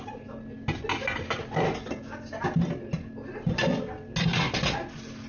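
Stainless steel pots and lids clattering and clinking against each other and the metal sink as they are handled, a run of sharp knocks with brief ringing starting about half a second in.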